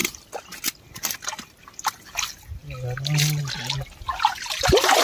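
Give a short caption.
Shallow water splashing and sloshing.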